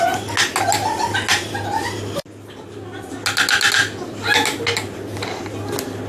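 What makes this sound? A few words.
spoon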